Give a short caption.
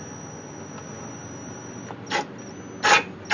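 Ryobi cordless impact driver driving a bolt up through an aluminum A-arm/CV boot guard: several short bursts.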